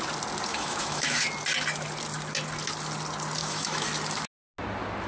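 Hot sparge water pouring from a pot onto a grain bed in a mash vessel, with a few sharp knocks in the middle. The sound cuts off suddenly near the end.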